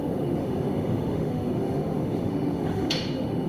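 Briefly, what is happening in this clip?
Propane forge burner running steadily, with a few short light clicks now and then.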